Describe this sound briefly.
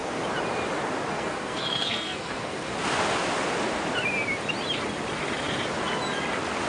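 Sea waves surging and breaking, with three louder swells and a few faint high chirps.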